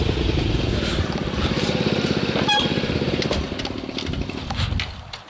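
Small motorbike engine running with a rapid, even firing beat as the bike rides along, then easing off and quietening from about three and a half seconds in as it slows.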